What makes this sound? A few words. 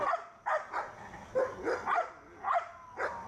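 dog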